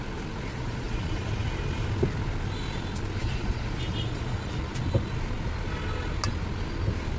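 A few light metallic clicks as valve lifter buckets are set into their bores in a cylinder head, the sharpest near the end, over a steady low background rumble.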